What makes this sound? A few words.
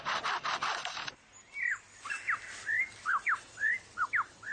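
lyrebird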